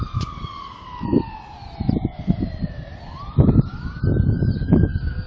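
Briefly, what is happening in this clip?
A siren wailing.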